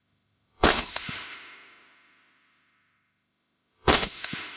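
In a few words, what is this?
rifle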